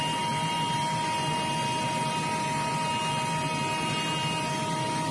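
Cab noise of a WAP-7 electric locomotive running at high speed: a steady, loud rumble and rush with a constant high whine over it. The whine drops to a lower pitch right at the end.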